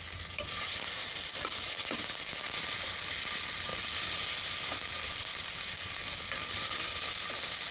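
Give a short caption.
Garlic-ginger paste sizzling in hot ghee with browned onions in a pressure cooker, stirred with a wooden spoon that scrapes and knocks against the pot.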